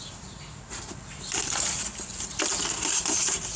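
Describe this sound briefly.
Tissue paper and a cardboard box rustling and crinkling in irregular bursts with quieter gaps, as a cat noses and paws through the box.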